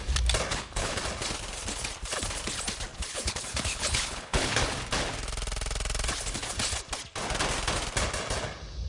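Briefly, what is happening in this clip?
A long volley of rapid gunshots from handguns, many shots close together.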